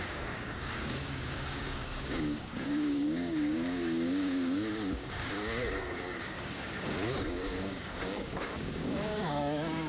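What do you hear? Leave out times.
Yamaha YZ250 two-stroke single-cylinder dirt bike engine, ridden hard, its revs rising and falling over and over as the rider throttles up and backs off.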